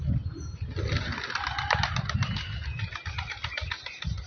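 Pigeons flying, a quick flurry of wing flaps and claps starting about a second in and fading after a couple of seconds, over a low rumble.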